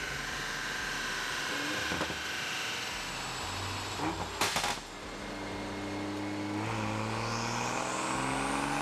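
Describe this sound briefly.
Toyota Supra's turbocharged B58 inline-six with a Remnant big-turbo kit, making a full-throttle dyno pull.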